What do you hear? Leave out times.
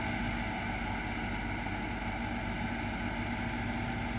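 Massey Ferguson 385 tractor's four-cylinder diesel running steadily under load, driving a PTO-powered wheat straw reaper that chops stubble and blows it into a trailer.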